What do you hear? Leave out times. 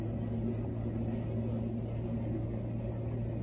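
A car driving along a road, heard from inside the cabin: a steady engine drone and road rumble.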